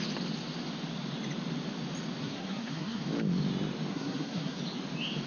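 Steady rain falling on the trees and leaves, with a few short high bird chirps, one right at the start and one about five seconds in, and a brief thump about three and a half seconds in.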